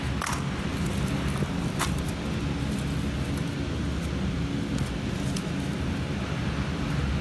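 Handling of a coil of 3 mm titanium wire: a sharp click just under half a second in and a lighter one about a second and a half later, with a few faint ticks. Under them is a steady low mechanical rumble.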